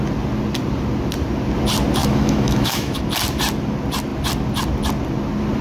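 Sharp, irregular clicks from a socket tool working out the two 9/32 screws on the bottom of a Briggs & Stratton lawn mower carburetor, over a steady low hum.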